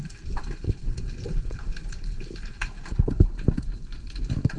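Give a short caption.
Underwater sound picked up by a diver's camera.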